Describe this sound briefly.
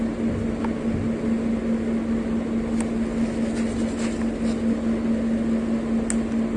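Steady electric motor hum with a low droning tone, as from a room fan, and a few faint clicks of plastic popsicle moulds being handled.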